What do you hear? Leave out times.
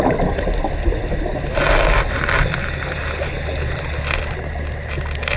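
Underwater gurgling of a scuba diver's exhaled bubbles.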